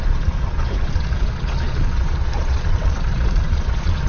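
Boat under way at sea: a steady low engine rumble with water rushing and splashing along the hull.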